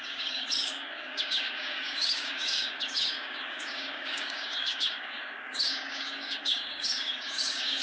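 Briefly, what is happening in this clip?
Several birds chirping in quick, continuous series of short calls over the steady rush of water running through a shallow, rocky stream.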